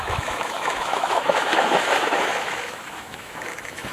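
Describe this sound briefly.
Shallow river water splashing and sloshing as African wild dogs run and wade through it, with a steady trickle of flowing water underneath.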